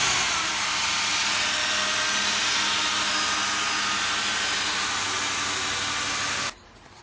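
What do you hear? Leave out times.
Ford Crown Victoria Police Interceptor's 4.6-litre V8 starting up and running steadily, heard close up with the hood open, with the stuck remote-start unit disconnected.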